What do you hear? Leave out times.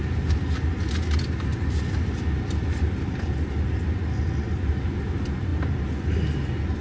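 Steady low rumble of a car running.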